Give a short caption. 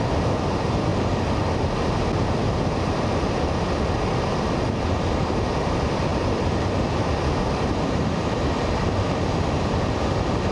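Model jet aircraft in flight, heard from a camera under its wing: a steady, loud rush of airflow mixed with the noise of its 8 kg-thrust turbojet engine.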